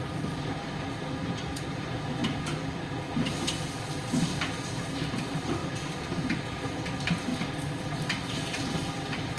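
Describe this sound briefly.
Miele PT 5136 tumble dryer running in its drying phase: a steady hum of motor and fan as the drum turns, with irregular light clicks and knocks from the load tumbling inside.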